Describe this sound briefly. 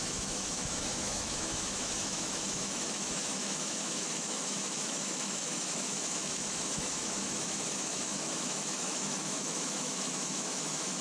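Beef burger patties sizzling steadily in a steel frying pan on a gas hob, an even high hiss.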